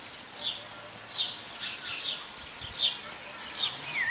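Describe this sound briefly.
Small birds chirping.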